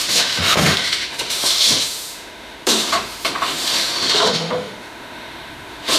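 Steel tape measure blade being drawn out and slid across a plywood panel, rattling and scraping in irregular bursts, with a sharp click about two and a half seconds in. The tape is measuring the diagonals of a frame to check that it is square.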